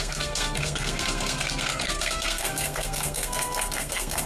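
Hand whisk beating whipping cream in a stainless steel bowl: quick, even clicking strokes of the wires against the metal, several a second, getting more regular as it goes on.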